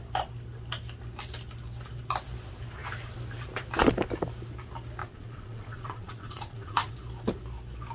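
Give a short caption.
Dachshund chewing and biting raw chicken: irregular crunches and wet clicks.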